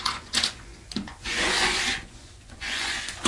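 Rotary cutter rolling along the edge of a quilting ruler, slicing through cotton fabric on a cutting mat: two cutting strokes of under a second each, with a few light clicks as the ruler and cutter are handled.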